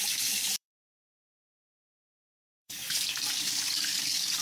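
Kitchen tap water running and splashing, first onto a wooden cutting board, then over hands rinsed under the faucet in a steel sink. Under a second in, the sound cuts to dead silence for about two seconds, then the running water resumes.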